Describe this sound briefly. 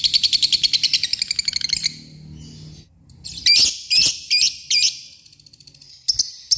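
Lovebird singing. A few short chirps open it.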